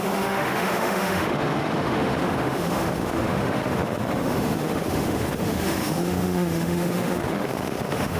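DJI Phantom quadcopter's motors and propellers buzzing steadily, with wind rushing over the on-board microphone. The buzz wavers about half a second in and grows stronger from about five and a half seconds in as the drone changes speed.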